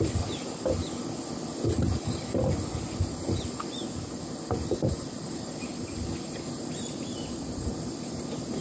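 Wooden frame of a folding camping roll table being unfolded: a string of short wooden knocks and clicks from the wooden rails and metal hinge brackets as the legs are swung open and set down. The knocks fall in the first five seconds or so, then it goes quiet.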